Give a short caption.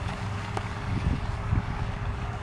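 Wind buffeting the camera's microphone.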